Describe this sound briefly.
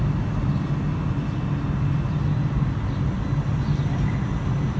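Class 377 Electrostar electric multiple unit drawing slowly into the platform, giving a steady low hum and rumble with faint high tones above it.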